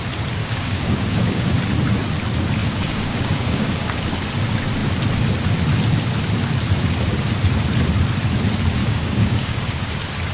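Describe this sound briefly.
Heavy rain falling steadily.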